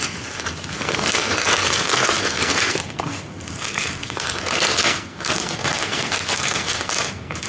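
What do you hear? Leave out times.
Small clear plastic zip bags of diamond-painting drills crinkling and rustling as they are handled and gathered up, with a few brief pauses.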